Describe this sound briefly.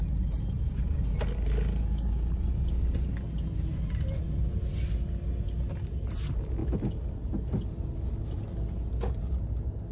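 Low, steady rumble of a car's engine and tyres heard from inside the cabin while driving through street traffic, with scattered small knocks and clicks.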